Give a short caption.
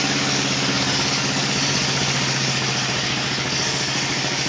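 Engine of a homemade bandsaw mill running steadily under load while the band blade saws through a frozen spruce log, a steady hiss of cutting over the engine's drone.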